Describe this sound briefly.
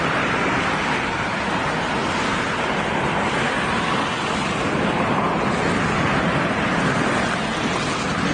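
Freight train of gondola and hopper wagons rolling across a steel truss railway bridge: a steady, even rushing rumble of wheels on the rails with no breaks.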